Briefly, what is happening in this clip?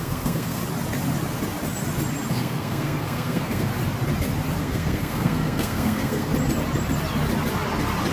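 City street traffic: a steady low rumble of car engines and tyres on the road.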